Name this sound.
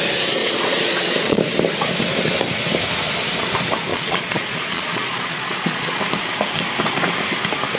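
boiling water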